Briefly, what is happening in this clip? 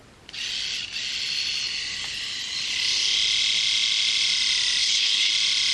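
Battery-powered mini electric eyebrow trimmer running with a steady, high-pitched buzz as it cuts eyebrow hairs.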